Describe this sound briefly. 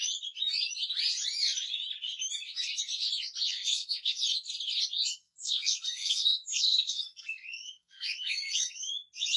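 European goldfinch singing: a fast, unbroken stream of high twittering and trills.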